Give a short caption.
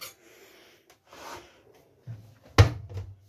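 Rustling and clattering household handling noises.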